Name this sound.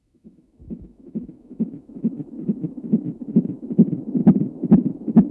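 heartbeat sound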